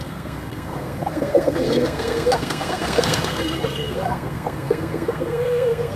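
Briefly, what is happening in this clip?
Domestic pigeons cooing repeatedly.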